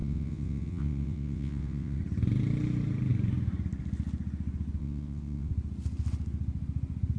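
Small motorbike engine running at low speed while riding across grass, its note swelling briefly about two and a half seconds in.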